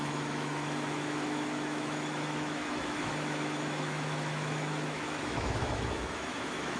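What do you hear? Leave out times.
Engine of a 2016 Porsche 911 Turbo S, a twin-turbo flat-six tuned to about 730 hp, running on a chassis dynamometer. It holds steady speeds that step up and down.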